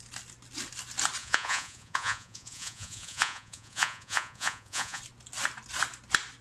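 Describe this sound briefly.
Raw cabbage leaves crunching and tearing as they are pulled apart by hand, in irregular bursts of crisp crackles with quiet pauses between.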